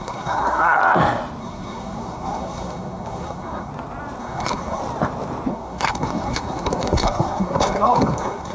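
Footsteps, rattling gear and brushing foliage as a player in kit moves quickly along a wooded trench, with a string of sharp knocks and clicks in the second half. A brief voice sound comes about a second in.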